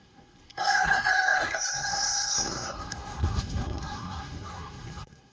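A rooster crowing once: a long held call of about two seconds starting about half a second in, ending on a falling note. A brief low rumble comes just after the crow.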